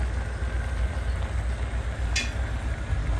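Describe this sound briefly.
Dry prawn curry sizzling softly in a hot pan, a faint steady hiss.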